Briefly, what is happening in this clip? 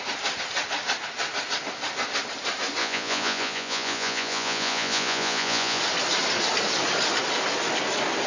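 A train running along the rails with a steady clickety-clack of wheels over the joints.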